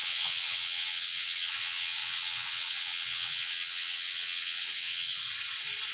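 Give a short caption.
Climbing perch (koi fish) shallow-frying in hot oil in a wok: a steady, loud sizzle.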